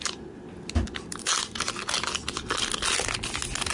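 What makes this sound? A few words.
card pack wrapper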